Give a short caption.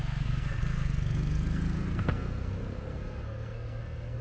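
Motorcycle passing close by, its engine rising in pitch as it accelerates.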